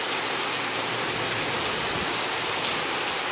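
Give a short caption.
Heavy rain pouring onto wet pavement, a steady hiss.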